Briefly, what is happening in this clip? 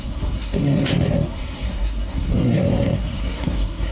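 French bulldog snoring in its sleep.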